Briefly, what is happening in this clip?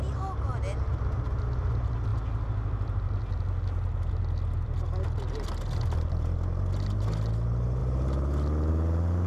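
Birkin Seven's engine heard from the open cockpit, rising in revs while pulling through a gear.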